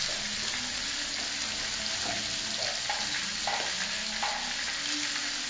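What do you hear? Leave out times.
Grass carp steaks sizzling steadily as they fry in hot oil in a steel kadai.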